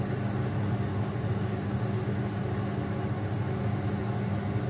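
Steady hum and hiss of an induction hob running under a pan of water, rice and chicken that is bubbling at the boil.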